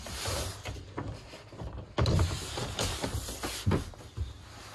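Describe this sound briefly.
Caravan cupboard and washroom doors being opened and shut by hand.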